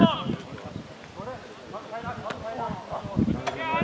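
Footballers shouting and calling to each other on the pitch during play, loudest at the start. Two sharp knocks cut through, one past the halfway point and one near the end.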